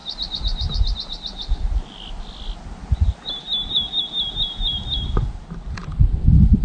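A small songbird singing two rapid, high trills of repeated short notes, each lasting about two seconds, with a pause between them. Irregular low thumps of a hiker's footsteps run underneath and get heavier near the end.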